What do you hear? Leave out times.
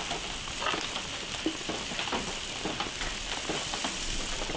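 Red-braised beef hooves and their sauce bubbling and sizzling in a large iron wok: a steady hiss with many small pops and ticks.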